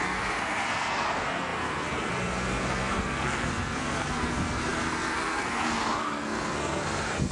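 Road traffic noise: a steady rush of tyres and engines, with faint engine tones underneath. It cuts off suddenly near the end.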